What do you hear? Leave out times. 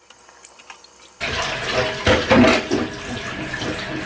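Kitchen tap running into a stainless steel sink while dishes are rinsed, with clatter and clinks of a metal colander and other dishes.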